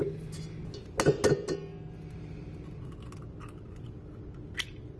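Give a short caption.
Kitchen utensils and measuring spoons clinking and knocking against a stainless steel stand-mixer bowl while ingredients go in: a handful of separate clinks with quiet gaps between them.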